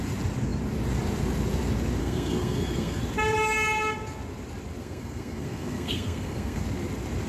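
A vehicle horn honks once, about three seconds in, for under a second, over a steady hiss and rumble of street traffic and a wok of sauce heating on a gas burner.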